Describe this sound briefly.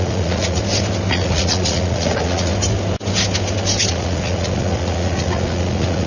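A steady low machine hum, with a few faint clicks and taps from handling.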